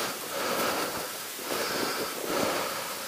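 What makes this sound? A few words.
footsteps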